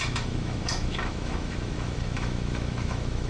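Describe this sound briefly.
Light metallic clicks and taps as bolts are fitted by hand into a Tecumseh small engine's sheet-metal shroud: a few scattered ticks.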